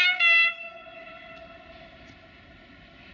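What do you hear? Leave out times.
Horn of an approaching class 480 (Softronic Transmontana) electric locomotive: two short blasts close together.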